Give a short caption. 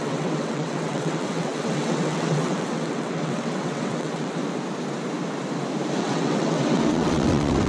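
Ocean surf washing in over a rocky shore: a steady rushing that swells and ebbs.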